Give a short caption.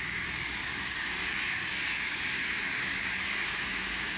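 Road traffic on rain-wet streets.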